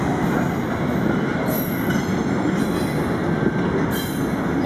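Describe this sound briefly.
Freight train of empty car-carrier wagons and covered goods wagons running past close by: a steady rumble of wheels on rail with repeated high-pitched wheel squeals.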